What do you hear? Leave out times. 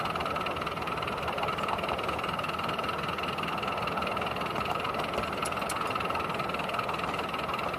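7¼-inch gauge live steam 0-4-0 dock tank locomotive, a Southampton Docks shunter, running along the track under steam, heard close up from just behind its cab.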